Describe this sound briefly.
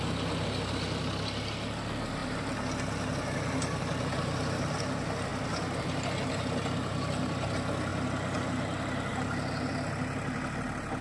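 John Deere tractor's diesel engine running steadily under load, driving a rotavator that churns through dry soil.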